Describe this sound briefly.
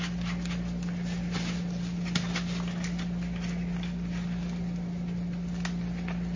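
Scattered light clicks and taps of metal parts being handled as an electric scooter's rear hub motor and axle are fitted back into the swingarm by hand.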